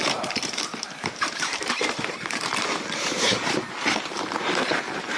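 Plastic wrapping crinkling and a cardboard box rustling as an amplifier is handled, with irregular clicks and knocks; the loudest knock comes about three and a half seconds in.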